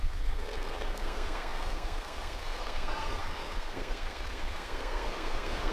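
Steady noise of moving water under a low rumble, with faint distant voices now and then.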